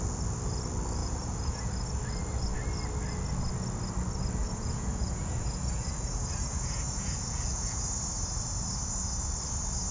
Used H4n for recording
Ambience High Park Toronto Early Evening August 19, 2021
Cricket and Insect Buzzing
Background Traffic
Helicopter Above starts around 1:21
Park, Background, High, Crickets, Buzzing, Field, Helicopter, Traffic, Insect, Recording, Ambience, above